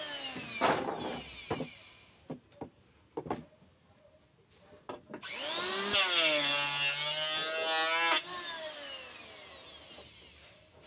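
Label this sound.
power planer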